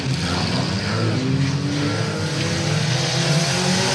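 Several stock-car engines running and revving as the cars race round a dirt track, with a steady rush of noise underneath.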